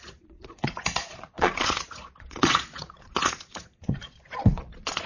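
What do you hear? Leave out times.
Slime being squeezed and pressed by hand.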